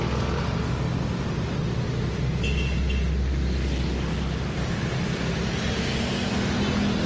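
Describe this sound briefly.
Road traffic on a busy city street: cars and motorcycles driving past in a steady stream of engine and tyre rumble.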